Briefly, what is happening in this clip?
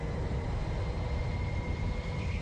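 Go-kart driven at speed on an indoor track, heard from the driver's seat: a whining motor note that rises and falls with speed, dipping through the corners, over steady tyre and road rumble.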